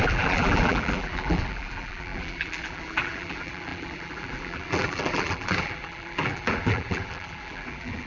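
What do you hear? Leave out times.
Refuse truck's Terberg TA-DE bin lift tipping wheelie bins into the hopper: four loud clattering crashes as bins are emptied and knocked against the lift, with a steady hum and the truck's low running underneath between them.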